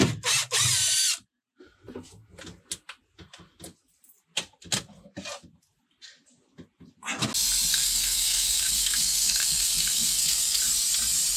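Aerosol can of spray adhesive hissing steadily for about six and a half seconds as it is sprayed onto carpet, starting about halfway through and cutting off shortly before the end. Before it come a short loud burst at the very start and scattered knocks and handling sounds.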